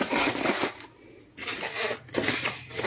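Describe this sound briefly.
Plastic wrapping crinkling and rustling as plastic-bagged metal TV wall-mount brackets are handled and pulled from a cardboard box, with a few sharp knocks.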